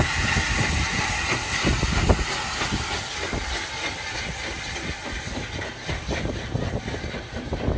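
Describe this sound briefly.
Steam train passing close by.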